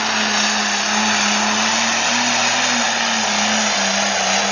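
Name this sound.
tractor engine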